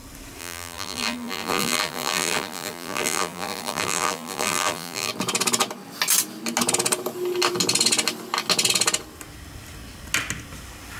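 Small precision screwdriver working tiny screws out of a phone's metal shield plate: a dense run of quick clicks and scrapes of metal tool on metal for about eight seconds, then a few single tool clicks.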